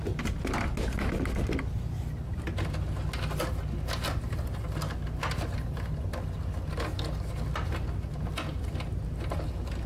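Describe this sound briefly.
Power-supply cables and plastic connectors clicking and rattling against the metal case of a Dell Optiplex 380 desktop tower as they are handled.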